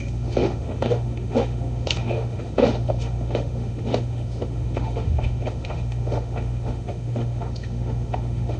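A person biting into a seasoned fried chicken tender and chewing it: a run of irregular short crunches and wet mouth clicks.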